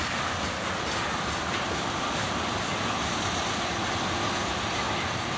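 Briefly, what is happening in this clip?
Freight train rolling past close by, its tank cars and hopper cars making a loud, steady rumble and rattle on the rails.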